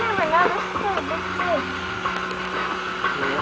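Electric fishing reel motor running steadily with a humming whine as it winds in line against a hooked fish, with faint voices over it in the first half.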